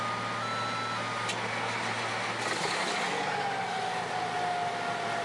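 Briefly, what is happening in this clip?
Diesel engine of a Morbark 3800XL tracked horizontal grinder running steadily.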